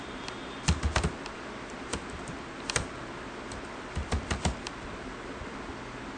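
Computer keyboard being typed on: sharp key clicks in short, irregular bursts with pauses between them.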